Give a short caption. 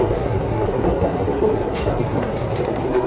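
Cabin running noise of a KiHa 11-100 diesel railcar under way: a steady rumble of the engine and wheels on the track, with scattered clicks as the wheels pass over rail joints.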